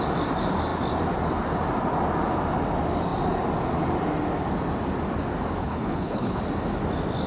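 Night insects, crickets, chirping in a steady high chorus of several overlapping trills. One lower-pitched pulsing trill stops about a second in and starts again near the end, all over a low steady background rumble.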